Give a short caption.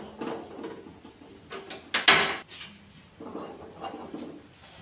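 Tap water running into a sink while an aluminium wok is rinsed under it, with a few clanks of the pan.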